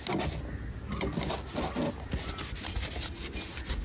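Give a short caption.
Metal and plastic parts of a Mercedes-Benz W123 instrument cluster being handled and worked with a screwdriver: scattered small clicks, taps and rubbing.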